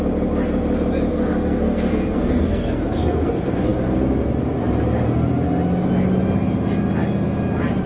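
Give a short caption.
Inside a 2009 New Flyer D40LFR city bus, its Cummins ISL diesel engine idling with a steady low hum while the bus stands still.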